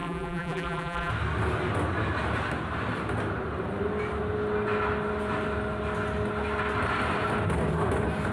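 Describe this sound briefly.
Quayside crane machinery running while lifting a steel coil.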